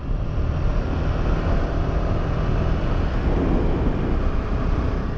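Motorcycle on the move: the Royal Enfield Himalayan 450's single-cylinder engine running under steady wind rush on the bike-mounted microphone, a continuous low rumble.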